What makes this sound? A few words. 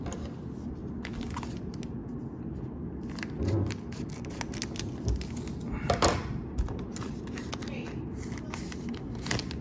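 plastic wrapper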